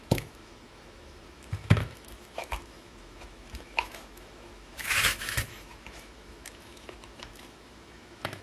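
Brake caliper slide pins being pulled out of their rubber boots in a 1999 Honda Civic caliper bracket: a few separate small clicks and knocks, with a short rustling scrape about halfway through.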